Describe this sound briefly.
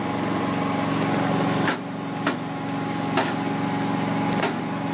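Small Ford tractor's engine running steadily while the tractor is driven.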